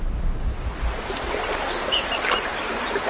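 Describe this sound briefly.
Water trickling in a small creek.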